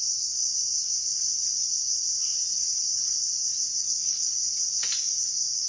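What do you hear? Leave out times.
Steady, high-pitched chorus of insects shrilling without a break.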